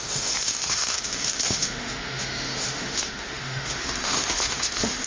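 Rustling and crinkling of packaging with many small clicks and taps, as a diamond painting kit is taken out and unpacked by hand.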